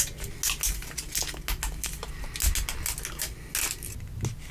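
Fingers and fingernails picking at the plastic wrap of a toy surprise egg: a run of small irregular clicks and crinkles.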